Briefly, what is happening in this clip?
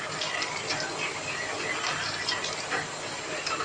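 Tube ice pieces clicking and clinking irregularly against each other, over a steady low hum.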